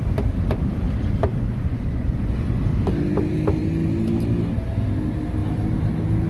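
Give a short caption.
Steady low rumble of street traffic.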